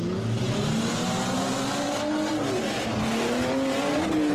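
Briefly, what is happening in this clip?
Truck engine revving hard under throttle.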